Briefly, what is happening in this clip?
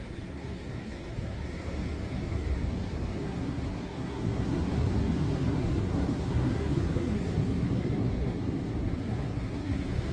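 Rough surf breaking on the beach, churned up by several days of storm, heard as a steady wash of waves.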